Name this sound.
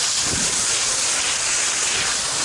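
fire hose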